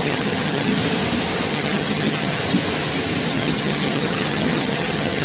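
Steady rushing of flowing river water, with two faint knocks about a half and two and a half seconds in.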